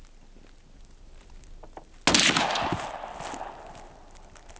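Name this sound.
rifle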